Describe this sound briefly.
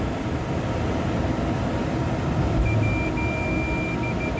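Fluke 115 multimeter's continuity beeper sounding a single high tone across a cartridge fuse.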